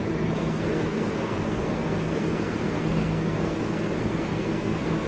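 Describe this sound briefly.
Inside an R142A subway car: a steady rumble with an even low hum. It is the car's own running and equipment noise.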